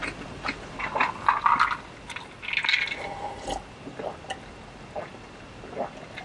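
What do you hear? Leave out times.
Chewing a fried mozzarella cheese stick.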